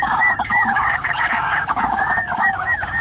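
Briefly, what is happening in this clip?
Caged decoy white-breasted waterhen calling.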